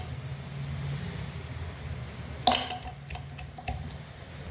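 Wooden pestle pounding garlic, green chillies and ginger in a steel mortar: dull thuds, with a sharp metallic clink a little past halfway and another near the end.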